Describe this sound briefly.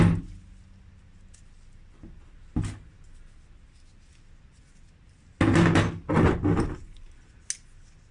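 Metal parts of a Mafac Racer center-pull brake caliper clicking and knocking as the brake arms are taken apart and laid on the workbench. The knocks are sharp and separate.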